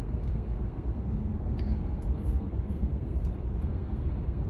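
Steady low rumble of outdoor background noise, with a few faint light ticks.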